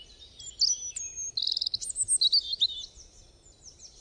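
Birdsong: a run of high chirps and whistles with a fast trill in the middle, fading out near the end.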